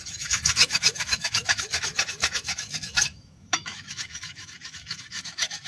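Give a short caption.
Sickle blade being sharpened on a whetstone.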